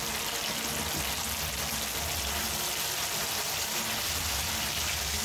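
Battered chicken deep-frying in a wok of hot oil, the oil bubbling and sizzling steadily.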